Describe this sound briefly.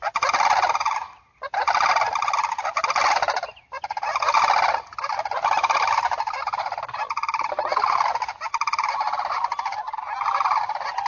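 A flock of cranes calling: many loud trumpeting calls overlapping without pause, with a few brief sudden breaks where the recording cuts.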